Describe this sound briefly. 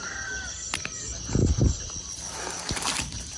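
Night outdoor ambience of steady high insect chirring.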